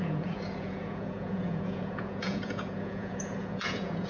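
A metal spoon clinking against ceramic plates while avocado slices are served: two sharp clinks, about two and a half seconds in and, louder, near the end.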